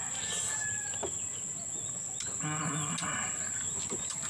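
Close-up eating sounds of a man biting and chewing siniguelas (Spanish plum) fruit and snapping fruits off a branch: scattered sharp smacks and clicks in the second half, with a short low hum near the middle. A steady high-pitched insect buzz runs behind.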